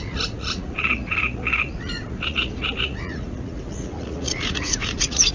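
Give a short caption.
Frogs calling faintly.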